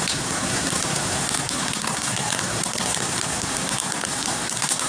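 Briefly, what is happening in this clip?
Fireplace fire crackling faintly.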